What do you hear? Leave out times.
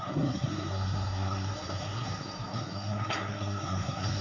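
Komatsu long-reach excavator's diesel engine running steadily while it works the boom and bucket in mud.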